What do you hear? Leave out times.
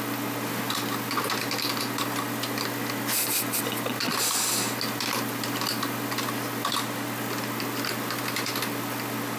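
Computer keyboard being typed on: irregular runs of key clicks with short pauses, over a steady low hum.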